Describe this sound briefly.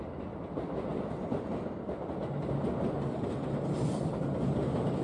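E653 series electric express train approaching and passing close at low speed.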